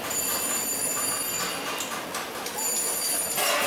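Busy street noise, with a steady high-pitched whine that drops out and returns a few times, and a brief loud rush of noise near the end.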